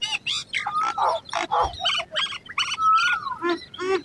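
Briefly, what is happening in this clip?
Shrike nestlings begging at the nest: a busy run of short, high cheeping chirps.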